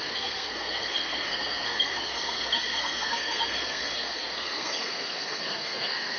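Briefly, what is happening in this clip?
Steady chorus of insects chirping and trilling: several high steady tones layered with rows of short, evenly repeated chirps.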